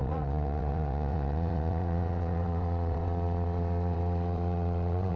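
Yamaha R15 V3's single-cylinder engine running at steady high revs under way, its pitch creeping slowly up as the bike accelerates, then easing slightly near the end.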